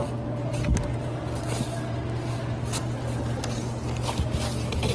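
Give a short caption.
Cardboard LP record jackets knocking and sliding against one another as a hand flips through a crate of vinyl records.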